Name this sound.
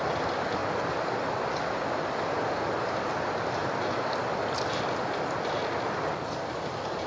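turkey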